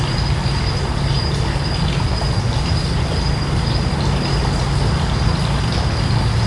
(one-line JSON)
{"title": "Beach Castle Resort, Longboat Key, Florida, USA - Beach Castle Resort Fountain", "date": "2021-03-22 18:46:00", "description": "Evening recording near Beach Castle Resort fountain", "latitude": "27.41", "longitude": "-82.66", "altitude": "8", "timezone": "America/New_York"}